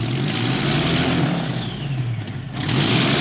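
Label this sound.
aircraft engine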